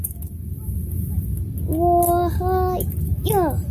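A child's voice singing two held notes in a row, then a short falling vocal slide near the end, over a steady low hum.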